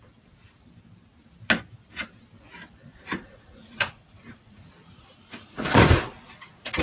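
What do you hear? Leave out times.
A paper card shifted and turned around on a wooden tabletop.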